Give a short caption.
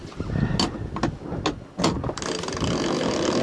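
Sailboat's sheet winch being worked to trim the sail.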